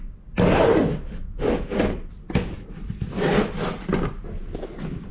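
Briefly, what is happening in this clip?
Tools being worked across a large sheet of paper clamped to a wooden board.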